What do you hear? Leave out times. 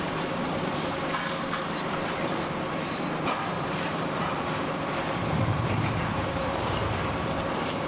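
Kobelco SK850 demolition excavators working: steady diesel engine and hydraulic noise, with crunching and cracking as their long-reach attachments break up reinforced concrete decks.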